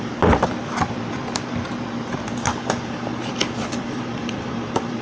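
Paper and packaging being handled on a tabletop: one sharp knock about half a second in, then scattered light ticks and rustles over a faint steady hum.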